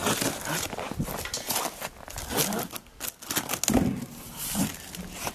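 Cardboard shipping box being pulled and torn open by hand: a busy run of crackling, ripping and rustling of cardboard and packing tape.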